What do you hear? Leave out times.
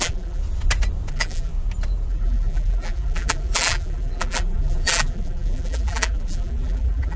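Irregular sharp metallic clinks and knocks as freshly cast lead ingots are knocked and tipped out of their mold trays onto a steel sheet, a few hits much louder than the rest. A steady low rumble runs underneath.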